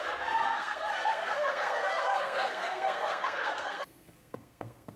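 A crowd of teenagers laughing and chattering together, cut off suddenly about four seconds in, leaving a quiet room with a few faint ticks.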